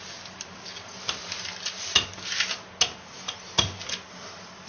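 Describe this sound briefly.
Wooden handled rolling pin rolling out pastry dough on parchment over a silicone baking mat: a long run of irregular light clicks and knocks.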